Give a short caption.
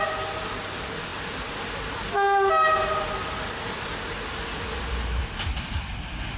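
Train horns.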